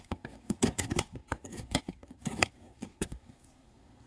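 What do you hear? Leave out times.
Knife blade scraping a fatwood stick in quick, repeated short strokes to rasp off fine resinous Maya dust.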